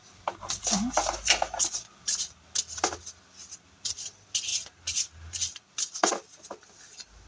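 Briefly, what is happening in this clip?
A small deck of oracle cards being shuffled by hand: quiet, irregular flicks and clicks of card stock sliding and tapping together, with a low rumble of handling. A few faint, brief murmurs of voice come in between.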